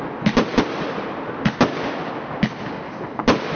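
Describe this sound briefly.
Fireworks display.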